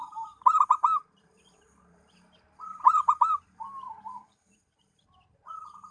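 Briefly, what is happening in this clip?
Zebra dove (perkutut) cooing.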